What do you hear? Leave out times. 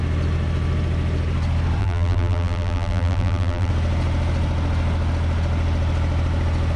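UTB 445 tractor's diesel engine running steadily, heard from inside the cab.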